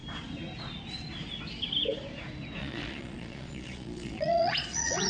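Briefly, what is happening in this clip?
Small birds chirping in scattered short notes.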